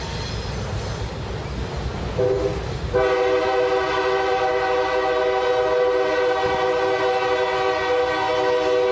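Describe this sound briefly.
Freight train of autorack cars rolling past with a steady low rumble and wheel clatter. Over it a train horn sounds several times.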